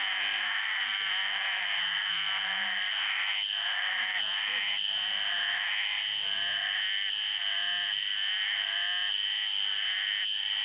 Koforidua, Ghana - Amphibia Bonya, Ghana.
Variations of amphibian acoustic phenomena documented in Ghana. Specific species will be identified and documented off and onsite. Acoustic Ecologists are invited to join in this research.
*This soundscape will keep memory of the place since biodiversity is rapidly diminishing due to human settlements.
Recording format: Binaural.
Date: 22.08.2021.
Time: Between 8 and 9pm.
Recording gear: Soundman OKM II with XLR Adapter into ZOOM F4.